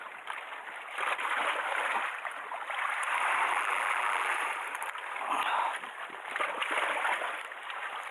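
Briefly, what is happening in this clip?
Sea water washing and splashing over shore rocks, swelling and easing several times as the waves surge in and drain away.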